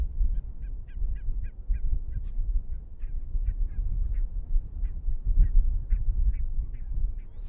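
Birds outdoors calling in a long series of short, sharp calls, about three or four a second, slowing and spacing out in the second half, over a steady low rumble.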